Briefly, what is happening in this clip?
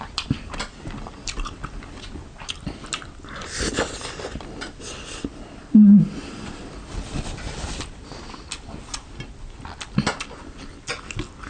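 Close-miked eating: wet chewing and lip smacking on chicken in gravy and rice, with fingers scraping and picking food off a steel plate, in irregular clicks and smacks.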